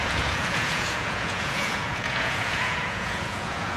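Ice hockey game in play: a steady hiss of skates on the ice with a few sharp clacks of sticks and puck, the loudest near the end.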